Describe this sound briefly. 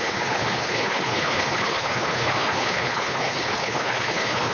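Heavy rain falling on a concrete yard: a steady, unbroken hiss of the downpour.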